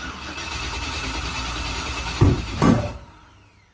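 Turbocharged 5.3-litre LS V8 being cranked over on the starter. Two sharp pops come about two and a half seconds in, then it winds down with a falling whine and dies away without running. The owner traces the trouble to the Holley ECU not syncing, because it is set up for a 24-tooth reluctor on a Gen 4 engine with a 58-tooth one.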